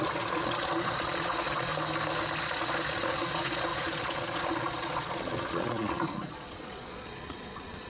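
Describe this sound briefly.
Water running at a kitchen sink during a leak test of its freshly re-plumbed drain.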